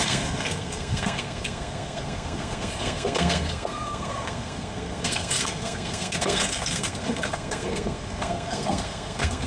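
A thin plastic cup and the bin it rests on crackle and knock as a macaque handles the cup and drinks from it. A loud rustling scuffle comes at the start, a heavier knock about three seconds in, and smaller clicks scattered through.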